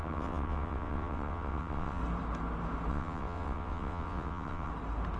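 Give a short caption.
Mazda MX-5's four-cylinder engine running under way, heard from on board with steady road noise, its note rising and falling with the revs.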